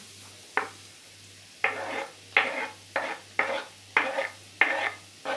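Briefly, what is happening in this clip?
Grated carrot being moved off a wooden cutting board into a frying pan of beef and onion.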